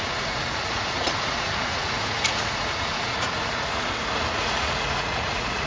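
Steady rushing noise with a few short, sharp clicks, about a second apart, as a magnet and a square steel tube are set against a steel plate as a straight edge.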